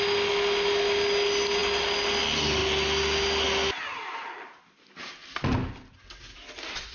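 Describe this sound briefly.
Handheld cordless power tool cutting foam board: the motor spins up to a steady whine and runs.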